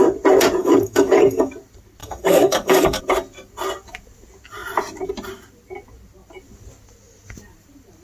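Mercury vapour bulb being screwed by hand into the porcelain E27 socket of a metal street-light fixture: a run of rubbing and scraping strokes, thinning to a few faint ticks by about five and a half seconds in.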